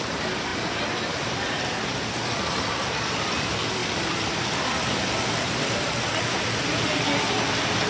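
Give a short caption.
Steady background hubbub of a large airport terminal hall: faint distant voices over an even rushing noise.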